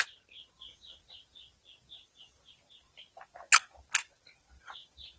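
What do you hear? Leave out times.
Close-miked eating sounds: sharp wet mouth clicks and smacks from licking fingers and chewing egg.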